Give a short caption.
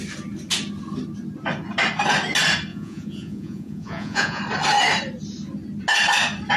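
Dishes clattering in several short bursts of knocks and clinks as a serving plate is fetched.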